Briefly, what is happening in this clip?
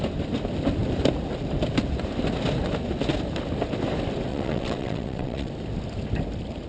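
Wind buffeting the camera microphone and water rushing past the hull of a sailboat under way, with scattered light clicks and knocks from gear on deck.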